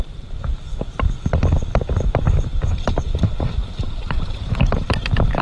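Spinning rod and reel handled while reeling in a hooked trout: irregular clicks and knocks over a low rumble, in a denser flurry about four and a half seconds in.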